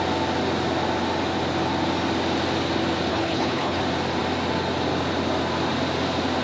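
Steady droning hum with an even rushing noise, like a running fan or air-conditioning machine. It does not change and has no distinct knocks or clicks.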